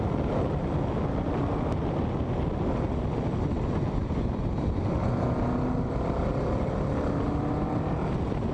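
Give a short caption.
Westfield kit car's engine heard from on board at speed, its pitch climbing several times as it accelerates under a steady rush of wind and road noise.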